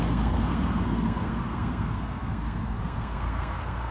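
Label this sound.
background noise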